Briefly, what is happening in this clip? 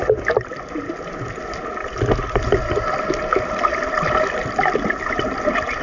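Underwater sound picked up by the camera.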